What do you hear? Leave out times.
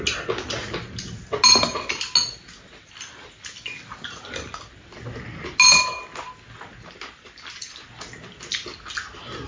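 Spoons clinking and scraping against a frying pan and bowls as fried rice is scooped up and eaten: scattered soft clicks.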